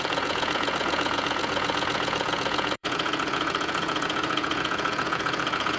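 Four-solenoid V4 model engine running at speed: a fast, even, steady clatter. It breaks off for an instant about three seconds in.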